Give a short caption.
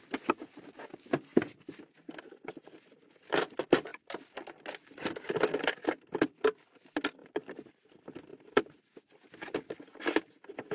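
Irregular rustling, clicks and light knocks of seat-belt webbing and metal buckles being pulled out from under a motorhome's dinette seat.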